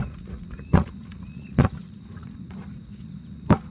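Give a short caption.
A series of sharp knocks: a few light ones.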